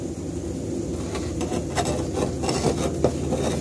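Gas burner flame running steadily under a steel bluing plate, a low rumble, with scattered small clicks and scrapes as the burner is handled and adjusted, heating steel screws for bluing.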